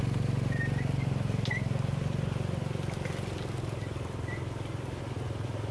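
A small engine running with a steady low, rapidly pulsing drone that slowly fades over several seconds. There is a single sharp click about one and a half seconds in.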